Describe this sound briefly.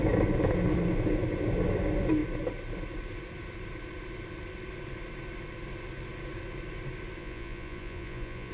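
Honda Pioneer 1000 side-by-side's parallel-twin engine running under way.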